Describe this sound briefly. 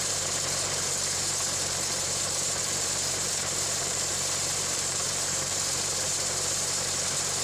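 An engine idling steadily: a constant low hum with a steady hiss above it, never changing in speed.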